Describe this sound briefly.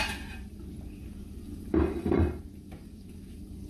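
A short clatter of dishes.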